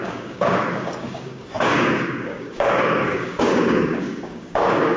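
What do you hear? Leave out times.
Kicks smacking a handheld taekwondo kicking paddle.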